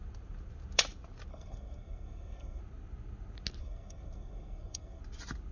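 Clear plastic refill cover of an electric salt and pepper mill twisted open and pulled off: one sharp click about half a second in, then a few lighter plastic clicks and taps.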